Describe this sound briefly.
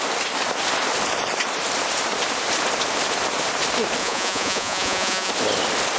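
Heavy rain mixed with hail pelting down in a thunderstorm: a loud, steady rushing hiss peppered with many small sharp ticks of hailstones striking.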